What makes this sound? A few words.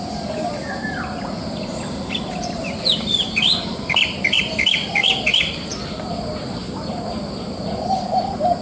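bird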